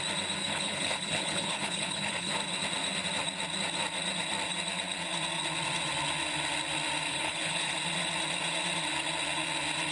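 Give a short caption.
Quadcopter's four electric motors and propellers whining steadily in flight, heard from a camera on the frame, over a constant rush of wind noise that the owner takes to be mostly prop wash.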